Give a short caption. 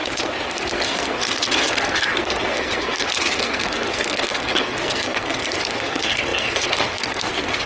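Birds chirping.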